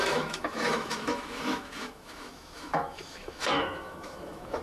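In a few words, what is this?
amplifier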